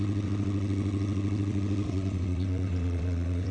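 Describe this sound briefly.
Sport motorcycle's engine running steadily at low revs as the bike rolls slowly.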